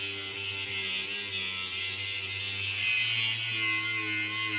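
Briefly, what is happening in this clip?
Angle grinder with a thin cutoff disc cutting through high-carbon steel plate: a steady motor whine under a harsh grinding hiss.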